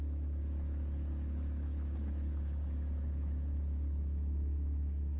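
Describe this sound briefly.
Small open motorboat's engine running steadily at cruising speed, heard from on board as a loud, even low drone.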